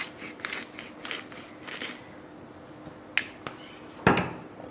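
Quick run of small clicks and rattles from a handheld seasoning container as black pepper goes onto raw chicken in a glass dish. Then a hard knock about four seconds in, the loudest sound, and a lighter one just after, as things are put down on the counter.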